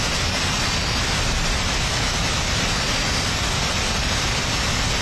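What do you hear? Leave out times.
Steady, even hiss with a faint high steady tone and no distinct events.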